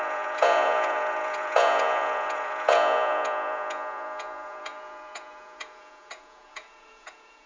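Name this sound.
clock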